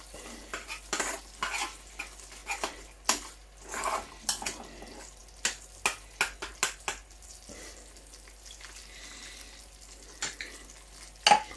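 Metal spoon stirring a simmering buffalo sauce in a small saucepan, scraping and clinking against the pan in irregular strokes over a faint sizzle. The stirring stops about two-thirds of the way through, and a few sharp clinks of the spoon on the pan come near the end.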